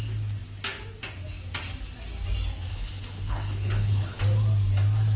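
Metal blade scraping and clicking against a steel flat-top griddle as peppers and onions are stirred, with food sizzling. A loud, steady low hum runs underneath.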